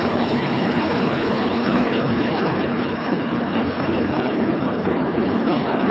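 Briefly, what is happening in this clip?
Combine harvester running steadily: an even machinery noise with a low hum that does not change.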